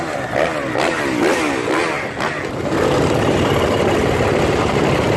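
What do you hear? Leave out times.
Dirt bike and ATV engines.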